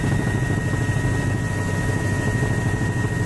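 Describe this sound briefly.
Helicopter in flight heard from inside its doors-off cabin: steady rotor and engine noise with a constant high-pitched whine over it.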